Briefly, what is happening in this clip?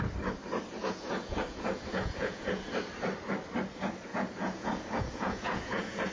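Steam locomotive working.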